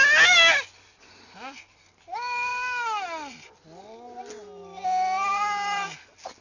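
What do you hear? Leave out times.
Two domestic cats caterwauling at each other in a fight standoff: a string of long, wavering yowls that rise and fall in pitch, one after another with short pauses between.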